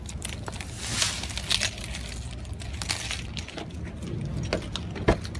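A bunch of car keys jangling in hand, with scattered light clicks over a low rumble; one sharp click near the end.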